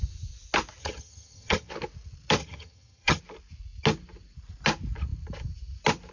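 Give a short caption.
Machete chopping into a green bamboo pole.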